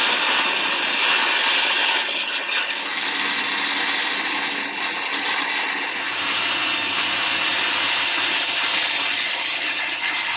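Electric arc welding on steel, welding out a new longitudinal in a steel boat's framing: a steady, unbroken sizzle that drops in level near the end.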